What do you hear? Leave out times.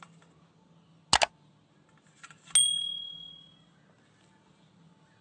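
Plastic toys knocked about in a stainless steel bowl.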